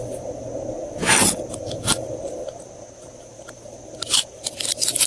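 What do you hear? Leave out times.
Metal lipstick cases and caps clicking and clinking as they are handled.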